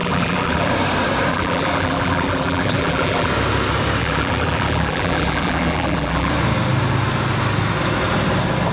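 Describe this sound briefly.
Steady traffic and street noise with low rumbles that swell and fade, and a few sharp clicks as patch-cable plugs are pushed into the line card's ports and latch.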